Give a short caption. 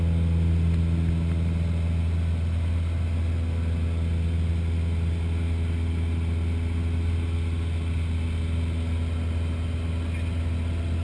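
Cessna 172's piston engine and propeller droning steadily in flight, heard inside the cabin.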